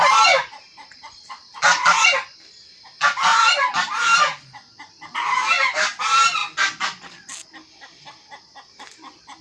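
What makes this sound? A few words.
goose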